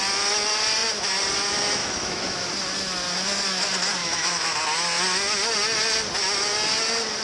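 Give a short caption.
A TM K8 125cc two-stroke KZ shifter kart engine at racing revs, heard onboard. Its pitch climbs on the straights and drops into the corners, over and over through the lap.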